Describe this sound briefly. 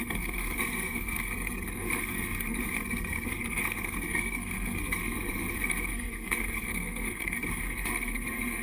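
Narrow-gauge train running along the track, a steady, even rumble from the locomotive and its wheels, heard through a camera mounted on the front of the locomotive.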